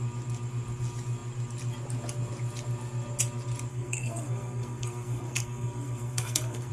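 Someone eating noodles from a plate: a few sharp clicks of a spoon and fork against the plate and faint chewing, over a steady low hum.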